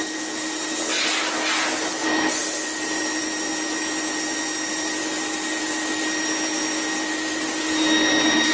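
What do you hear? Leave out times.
Homemade disc sander powered by a washing-machine motor, running with a steady hum and whine while steel stock is pressed against the abrasive disc.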